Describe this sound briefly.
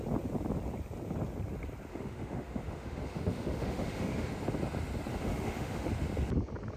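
Heavy shorebreak surf breaking and washing up the beach, with wind rumbling on a phone microphone.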